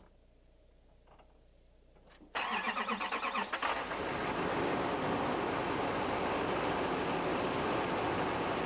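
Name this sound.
truck engine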